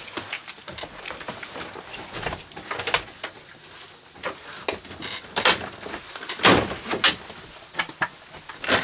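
Knocks, clicks and scrapes of a plastic airliner ceiling panel being pried and pushed at with a bunch of keys, with the sharpest knocks about five and a half and six and a half seconds in.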